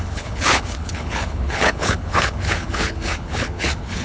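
Boots crunching through shallow snow at a walking pace, a step about every half second.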